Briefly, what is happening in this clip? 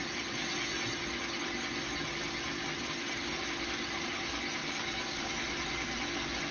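Portable cylinder boring machine running steadily as its cutter bores a cylinder of the Citroën Saxo VTS engine block out to oversize for larger pistons.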